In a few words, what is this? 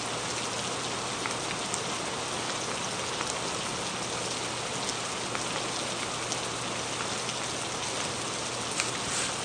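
rain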